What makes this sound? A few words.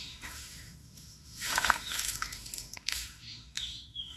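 bird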